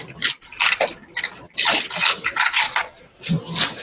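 Clear plastic packet of vintage buttons being handled, crinkling and rustling in quick, irregular crackles.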